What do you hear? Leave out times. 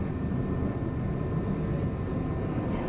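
A Class 399 tram-train running at speed, heard from inside the car.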